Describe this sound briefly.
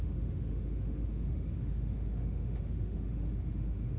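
Steady low cabin rumble of an Airbus A320-family airliner's engines and rushing air during its descent to land.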